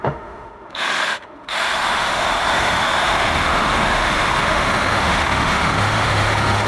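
Cordless drill boring a hole through the roof: a short burst about half a second in, then running steadily under load for the rest.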